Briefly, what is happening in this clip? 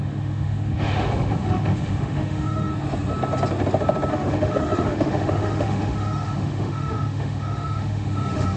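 Komatsu PC350LC-8MO track excavator's diesel engine running steadily under hydraulic load as the boom, arm and bucket are worked.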